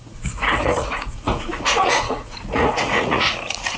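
Rustling and several sharp knocks from headphones being handled and put on close to the microphone, the loudest knocks about a second in and near three seconds.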